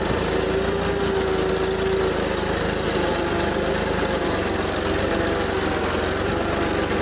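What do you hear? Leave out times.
Eicher 480 tractor's diesel engine running steadily under load while pulling a disc plough through dry soil.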